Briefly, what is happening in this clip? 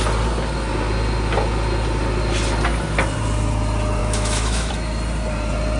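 Diesel engine of a JCB 3DX backhoe loader running with a steady low hum.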